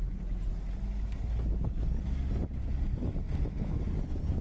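Cabin noise of an off-road vehicle driving over a rough, rocky mountain track: a steady low rumble of engine and tyres, with scattered knocks and rattles from the body.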